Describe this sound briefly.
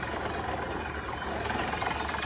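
Truck-mounted drilling rig running steadily while it drills, its engine and rotating drill string making an even mechanical din as muddy cuttings wash out around the drill pipe.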